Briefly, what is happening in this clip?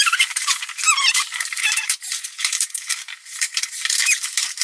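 Rigid clear plastic clamshell packaging being cut and pried open: the plastic crackles and clicks, with repeated high squeaks as it is bent.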